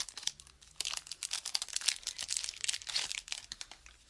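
A thin plastic wrapper crinkling as it is handled and pulled off a small item, a dense run of irregular crackles.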